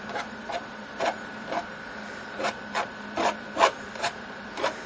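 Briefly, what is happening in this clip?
Brush strokes on stretched canvas.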